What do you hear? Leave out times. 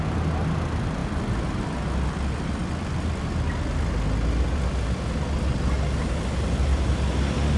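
City street traffic.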